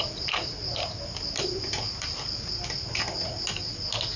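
Scattered light clicks and taps of hands fitting and turning the parts at the top of a ring-light stand, over a steady high chirring of crickets.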